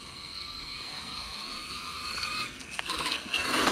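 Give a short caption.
Traxxas E-Maxx 3906 RC monster truck running, its 775-size 'soup can' electric motor and steel spur and pinion gears whining, the pitch wavering with the throttle.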